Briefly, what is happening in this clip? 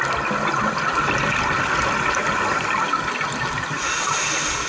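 Underwater sound of a scuba diver breathing through a regulator.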